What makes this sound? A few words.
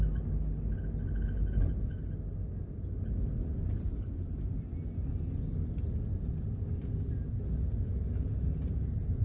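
rumble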